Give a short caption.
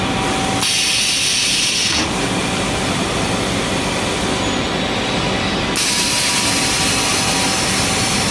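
Edda Spinner 1000s BN horizontal wrapper running as it winds air-bubble film around a furniture panel. It makes a steady machine noise with several faint steady tones.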